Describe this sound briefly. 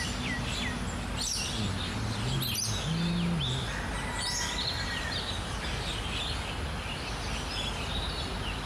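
Small birds chirping with short, high calls throughout, over a steady low background hum.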